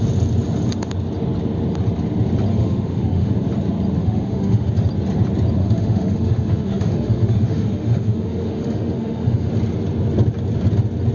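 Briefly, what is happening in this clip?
Steady rumble of engine and road noise inside a moving road vehicle.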